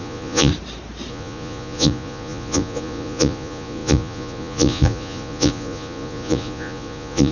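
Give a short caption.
Clear glitter slime in a plastic tub being poked with a finger, making about a dozen short, sharp clicking pops at uneven intervals.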